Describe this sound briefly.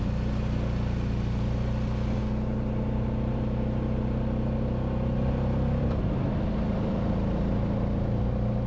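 ATV engine running steadily while riding.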